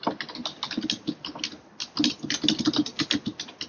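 Computer keyboard typing: a quick run of keystrokes, with a short pause about one and a half seconds in before the typing resumes.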